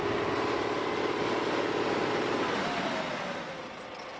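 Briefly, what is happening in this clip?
Large Soviet wheeled tractor's diesel engine revving hard in several long surges, straining to pull the bogged SUV out of the mud. Its pitch climbs through each surge, with a high whine sweeping up and down.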